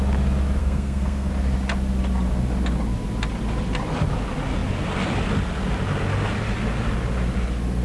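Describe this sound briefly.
Land Rover Defender driving slowly along a rutted dirt track, heard from inside the cab.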